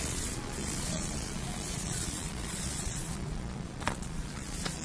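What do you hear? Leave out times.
Paint roller on an extension pole rolling floor paint back and forth over a rough concrete floor: a steady rubbing hiss in repeated strokes.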